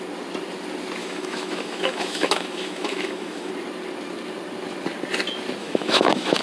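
Husky puppy mouthing and pawing at the vinyl floor: a faint room hum, then in the last second and a half a rapid, irregular run of sharp clicks and taps from teeth and claws on the hard floor.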